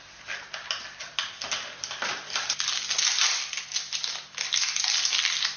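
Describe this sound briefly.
Unpacking and loading a roll of 120 film.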